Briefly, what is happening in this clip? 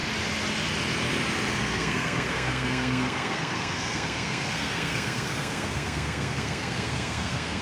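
Busy road traffic passing: cars and motorcycles going by.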